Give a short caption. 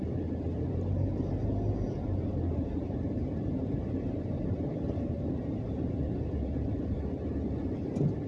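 Steady low rumble of a car's engine and tyres heard from inside the cabin while driving slowly.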